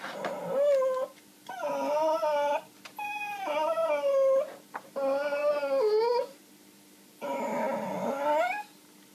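A small dog in a wire crate whining and whimpering in five drawn-out, wavering cries, each about a second long with short pauses between.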